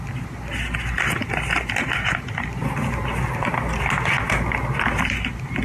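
Origami paper crinkling and rustling as it is folded and creased flat by hand, with irregular crisp ticks.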